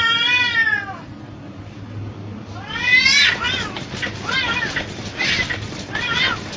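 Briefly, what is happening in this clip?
Two cats fighting.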